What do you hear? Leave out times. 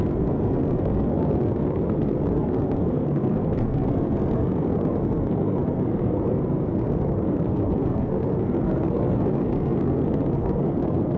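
Heavy wind rush on the microphone of a motorcycle-mounted camera, mixed with the drone of a Honda CBR1100XX Super Blackbird's inline-four engine at a steady cruising speed.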